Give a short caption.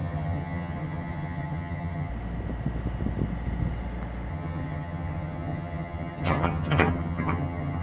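Yanmar ViO57 mini excavator's diesel engine running steadily as the boom, arm and bucket are worked.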